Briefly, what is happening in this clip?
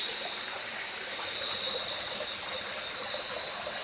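Mountain stream running steadily at night, with a continuous high-pitched chorus of calling night animals over it.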